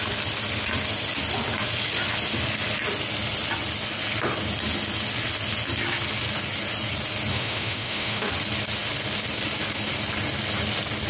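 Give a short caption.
Freshly added sliced onions and whole garlic frying in hot oil in a kadhai: a steady sizzling hiss, broken by short scrapes and knocks as a spatula stirs them to coat them in the oil.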